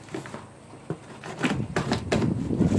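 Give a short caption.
Cardboard shipping box being cut and pulled open with a pocket knife.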